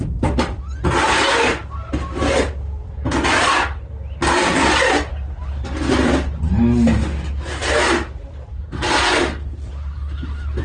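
Young kittens scrabbling and shuffling on their bedding as they try to walk: a string of short rustling, scraping bursts, roughly one every second.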